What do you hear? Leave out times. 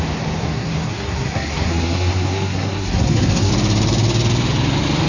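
Road traffic with cars and a low-floor transit bus approaching, their engines rising in pitch as they accelerate.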